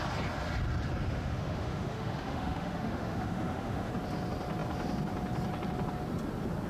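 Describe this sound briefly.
Strong wind buffeting the microphone in a steady low rumble.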